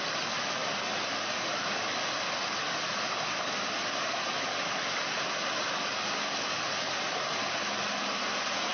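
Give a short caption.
Water pouring down a small stone ledge into shallow water: a steady rushing hiss.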